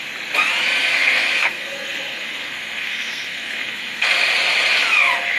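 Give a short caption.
Outdoor night ambience: a steady high chorus of insects and frogs.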